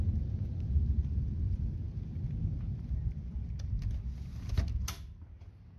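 Thunder rumbling low and steady under a faint hiss of rain, dying away about four and a half seconds in. Near the end come a few sharp clicks and knocks as the phone is moved away from the window.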